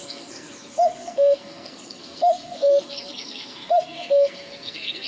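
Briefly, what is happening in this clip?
Birdsong: a bird gives a two-note call.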